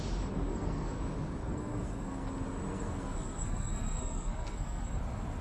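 Electric motor and propeller of a Twisted Hobbys Madbull, a small foam 3D RC plane, buzzing as it flies low, over a steady low rumble.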